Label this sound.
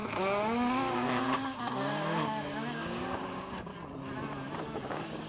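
rally car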